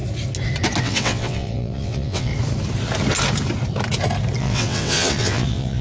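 Horticultural fleece being rustled as it is gathered and lifted off seedling trays, with scattered short crackles and scrapes.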